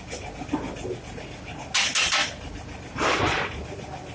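Compressed-air spray gun with red colour coating in its top cup, triggered in short hissing blasts: three quick bursts about one and a half seconds in, then a longer one about a second later.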